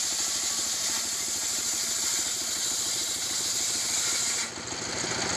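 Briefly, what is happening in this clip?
Diesel engine running steadily, driving the circular saw blade of a homemade mobile sawmill.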